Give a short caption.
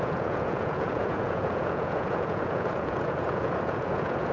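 A steady, unchanging rushing noise with no separate events and no rise or fall in level.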